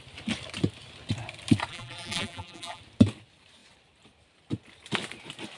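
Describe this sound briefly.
Machete chopping into a wet, mud-caked tree trunk.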